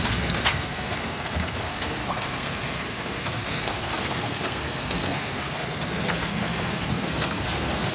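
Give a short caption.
Hailstorm: a dense, steady hiss of hail and heavy rain pelting roofs and the street, with a few sharp clicks of stones striking.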